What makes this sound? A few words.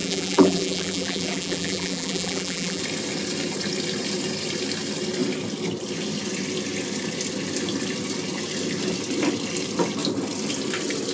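washing machine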